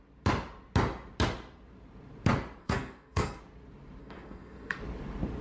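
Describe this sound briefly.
A hammer cracking the shell of a cooked lobster claw on a wooden cutting board: about nine sharp knocks, coming in quick runs of two or three.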